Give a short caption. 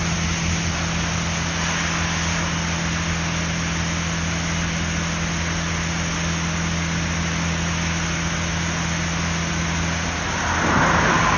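Oasis Typhoon in-bay automatic car wash running.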